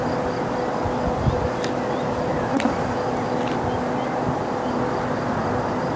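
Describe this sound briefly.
Distant Boeing 747SP's four jet engines at takeoff power, a steady humming drone as the jumbo begins its takeoff roll.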